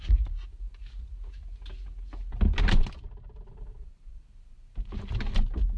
Refridgerator or Car door
Me opening a refrigerator door